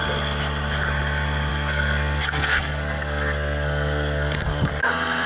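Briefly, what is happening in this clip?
Tohatsu-built Mercury 2.5 hp single-cylinder two-stroke outboard running steadily under way, pushing a small boat.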